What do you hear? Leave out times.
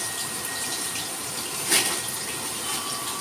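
Sandpaper rubbed by hand along a forest red gum didgeridoo: a steady soft hiss with a few louder strokes.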